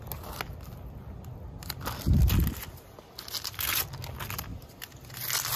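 Plastic packaging crinkling and rustling as stencil sleeves are handled and shuffled, in scattered short bursts, with a denser crinkle near the end. A brief low thump about two seconds in.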